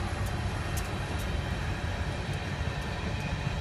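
Freight train's diesel locomotives passing close by, a steady heavy rumble of engines and wheels with a few faint ticks, between blasts of the horn.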